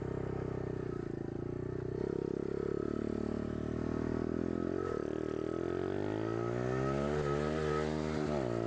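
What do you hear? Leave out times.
Pit bike's small single-cylinder engine being ridden hard. Its pitch climbs under throttle and drops off again, over and over.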